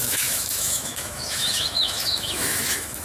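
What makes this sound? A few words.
bird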